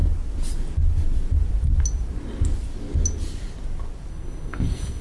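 Light clicks and soft low thumps of a smartphone being handled and tapped on its touchscreen, with a few short, sharp high ticks.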